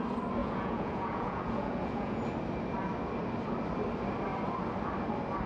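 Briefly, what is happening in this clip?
Steady hum of 700 series Shinkansen trainsets standing at the platform, under the even background noise of the station with distant voices.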